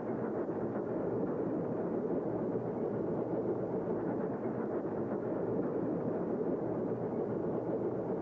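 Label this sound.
train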